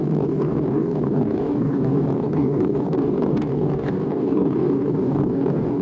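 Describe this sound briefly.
Steady loud rumble of riding a bicycle on a paved road, picked up by a handlebar-mounted camera as wind on the microphone and road noise.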